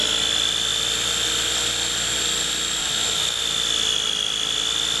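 Motor of a KitchenAid food chopper running with a steady high whine as it churns heavy whipping cream, which is separating into clumps of butter.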